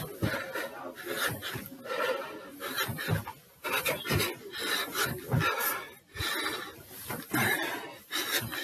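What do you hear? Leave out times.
A man panting and breathing hard during a set of box jumps, with a few dull thumps as his feet land.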